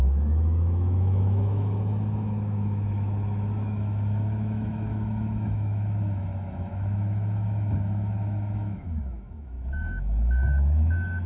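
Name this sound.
wheel loader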